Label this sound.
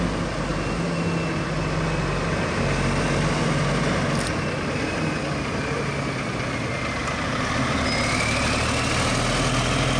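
lorry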